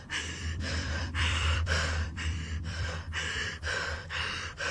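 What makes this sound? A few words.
breathing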